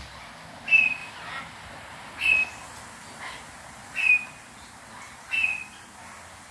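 White-fronted amazon parrot giving a string of short, slightly falling calls, about one every second and a half, during mating.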